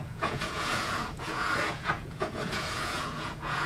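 Stanley No. 4½ hand plane shaving walnut in several slow push strokes, each a dry scraping hiss broken by short pauses as the plane is drawn back, levelling a glued miter joint.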